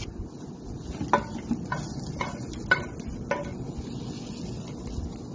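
Wooden spatula knocking and scraping against a non-stick frying pan of stir-fried julienned carrots, about five sharp taps in the first half, over a faint sizzle.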